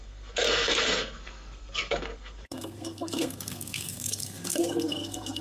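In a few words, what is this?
metal bowl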